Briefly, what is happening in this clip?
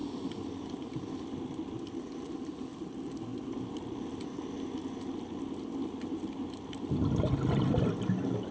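Underwater ambience from a scuba diver's camera.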